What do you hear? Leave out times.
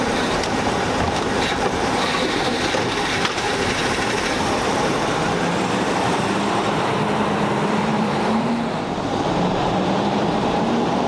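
Autocar garbage truck with a New Way automated side-loader running as it drives past and pulls away.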